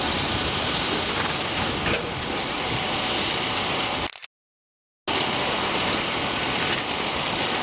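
Horse-drawn grain binder running, a steady mechanical clatter of its gears and drive. The sound cuts out abruptly for under a second about halfway through, and again near the end.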